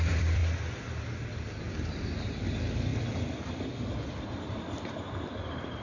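A heavy vehicle's engine running close by, a loud low hum that dies away about half a second in, leaving steady street traffic noise.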